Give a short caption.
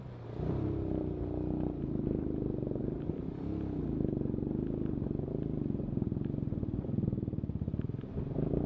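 A vehicle engine running under load, its pitch wavering up and down as the throttle changes.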